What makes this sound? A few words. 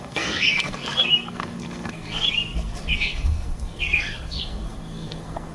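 bird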